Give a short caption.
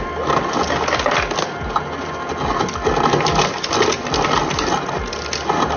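Refrigerator door ice dispenser running: a steady motor hum with ice cubes clattering and dropping into a plastic cup.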